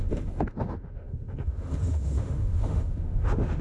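Brazing torch flame burning with a steady low rumble and hiss, with a few faint clicks.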